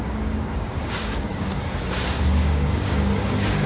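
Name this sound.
car engine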